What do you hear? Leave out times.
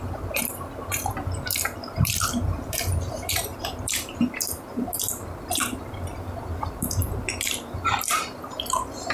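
Close-miked eating of sabudana khichdi (sago pearls, potato and peanuts) with curd: wet chewing with many irregular sticky mouth clicks and smacks, and the soft squish of fingers working the food.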